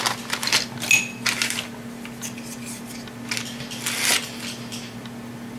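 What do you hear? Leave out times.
Clear plastic bag around a plastic model-kit sprue being handled and crinkled, in short scattered rustles.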